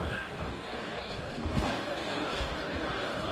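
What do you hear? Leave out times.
Ringside sound of a boxing bout: faint shouting voices over a crowd murmur.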